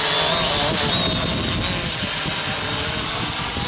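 Large quadcopter drone hovering close by, its motors and propellers whirring with a pitch that wavers up and down as the rotors change speed to hold position.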